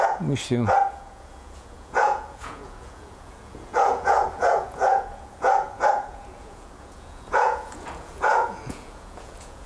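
Dogs barking in short single barks, with a quick run of about six barks in the middle and two more spaced out near the end.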